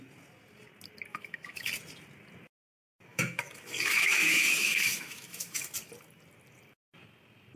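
A hand swishes soaking rice in a bowl of water, with small splashes. A few seconds in, the water is poured out through a stainless steel colander, splashing loudest for about a second before trailing off, and a small knock follows near the end.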